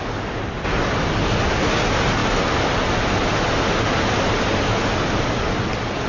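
A steady rushing hiss that grows louder and brighter about half a second in, then holds steady.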